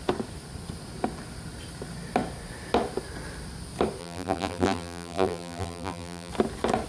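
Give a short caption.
Irregular hard plastic clicks, taps and knocks as the Yamaha R6's air filter and plastic airbox housing are handled and pressed into place over the intake boots.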